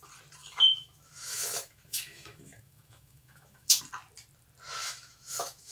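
Close-up mouth sounds of a person eating pho: chewing shrimp and sipping broth from a spoon. They come as a handful of short slurps and smacks, with one sharp smack near the middle and a brief high squeak about a second in.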